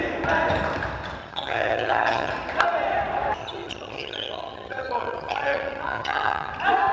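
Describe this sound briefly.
Basketball game play in an echoing sports hall: a ball bouncing on the court floor amid players' calls and short squeaks.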